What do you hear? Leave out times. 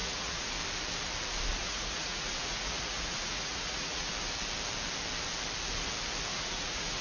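Steady hiss of the recording's own noise floor, brightest in the treble.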